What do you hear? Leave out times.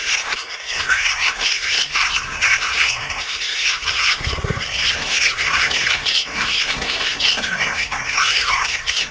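Budgerigars chattering and chirping without a break, a dense run of short squawky notes and warbles.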